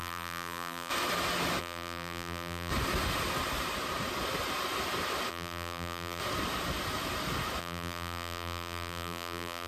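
Interior running noise of an Alstom NS-93 rubber-tyred metro car travelling between stations: a steady, dense rumble from the tyres and running gear, swelling slightly a second or so in.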